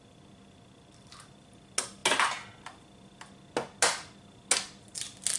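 Eggs being cracked into a mixing bowl: a string of sharp taps and clicks of eggshell against the bowl rim, with shell pieces clicking, starting about one and a half seconds in and coming in quick clusters.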